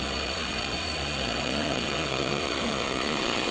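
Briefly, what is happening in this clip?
Electric RC helicopter (FlyWing FW450 V2 on a 3S LiPo) running: a steady whine of the brushless motor and the drone of the spinning main rotor.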